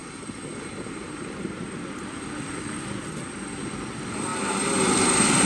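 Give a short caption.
Turbine helicopter running on the ground with its rotors turning as it taxis.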